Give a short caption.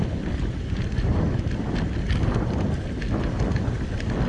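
Wind buffeting the microphone of a bicycle rolling fast along a dirt trail covered in fallen leaves, with tyre noise and frequent small rattles and knocks from the bike.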